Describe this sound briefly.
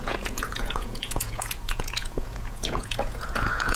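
Close-up biting and chewing of marinated crab, the shells crunching and cracking between the teeth in irregular sharp snaps.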